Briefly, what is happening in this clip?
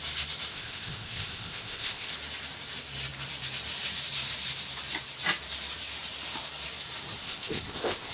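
Eating sounds of boiled chicken being chewed and handled, with a few sharp clicks of chopsticks and utensils against ceramic dishes.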